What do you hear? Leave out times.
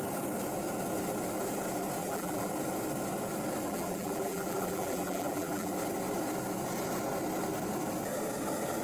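Homemade gas-fired furnace built from a spin-dryer casing, with a washer-dryer blower feeding its burner, running flat out: a steady, loud rushing of burner flame and fan while it heats brass.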